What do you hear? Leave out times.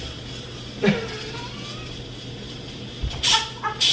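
Instant Pot electric pressure cooker's steam release valve pushed open for a quick release.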